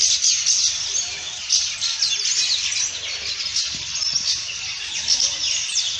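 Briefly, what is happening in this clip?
A dense chorus of many birds chirping and calling together, with short high chirps overlapping without a break.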